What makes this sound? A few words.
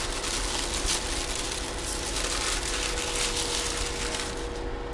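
wrapping paper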